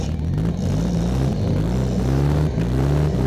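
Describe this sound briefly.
Demolition derby car's engine heard from inside the cab, revving up and easing off again and again as the car accelerates and manoeuvres, its pitch rising in repeated runs.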